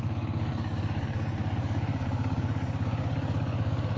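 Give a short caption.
Single-cylinder diesel engine of a two-wheel power tiller running steadily under load while its rotary tiller works dry soil.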